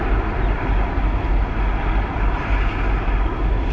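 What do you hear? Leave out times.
EMD GP15-1 and two other diesel switching locomotives running as they slowly shift a string of tank cars: a steady, low engine rumble.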